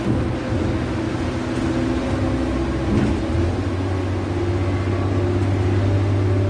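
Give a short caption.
Coach's diesel engine running with a steady drone, heard from inside the coach as it drives on a wet road.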